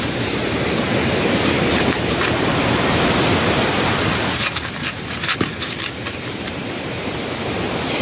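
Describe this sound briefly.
Beach ambience: an even rushing noise with many irregular sharp clicks, scratches and rustles, the sound of wading birds pecking and scraping at sand.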